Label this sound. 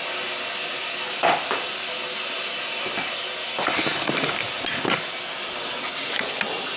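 water flow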